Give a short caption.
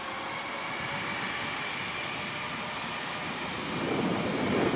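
Airbus A220-300's twin Pratt & Whitney PW1500G geared turbofans spooling up for a takeoff roll, growing steadily louder as the jet accelerates down the runway toward and past the listener.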